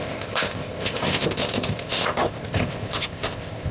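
A run of irregular light clicks and knocks as things are handled and shifted around inside a camper van during a hunt for a large flying bug, over a low steady hum.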